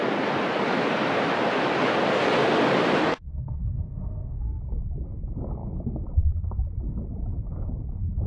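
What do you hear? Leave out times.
A loud rush of noise fades in and cuts off suddenly, giving way to a muffled underwater rumble with small crackles.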